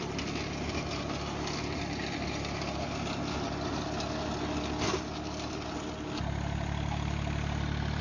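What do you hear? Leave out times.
John Deere 3028EN compact tractor's three-cylinder diesel engine running steadily under load while it drives a rotavator through dry soil.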